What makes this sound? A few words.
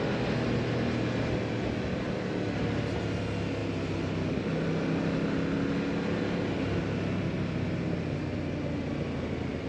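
motorcycle engine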